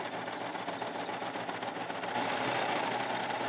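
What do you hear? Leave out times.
Baby Lock Triumph serger running a narrow cover stitch to sew on knit bias binding.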